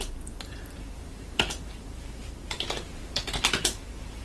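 Computer keyboard being typed on: short key clicks in a few quick clusters, with gaps between them.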